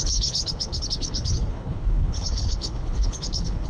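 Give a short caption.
Canada geese honking: a couple of single honks early.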